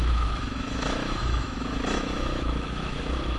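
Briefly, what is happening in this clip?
Dirt bike engine running under load on a sandy track, its revs repeatedly rising and falling as the throttle is worked.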